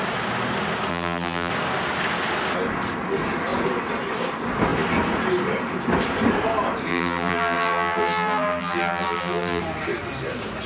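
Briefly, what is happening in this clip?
Dense city traffic noise while an LM-2008 low-floor tram approaches. After a cut.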